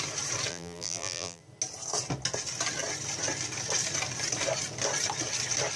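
A metal spoon stirring and scraping around a stainless steel bowl, with small clinks against the side, grinding through sugar that is still dissolving in hot water and sour cream. The stirring breaks off briefly about one and a half seconds in, then goes on steadily.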